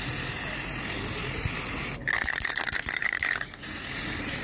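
Aerosol spray paint can being shaken, its mixing ball rattling sharply inside the metal can for about a second and a half from about two seconds in, over a steady hiss.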